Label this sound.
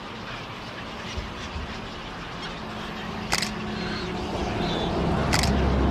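camera shutter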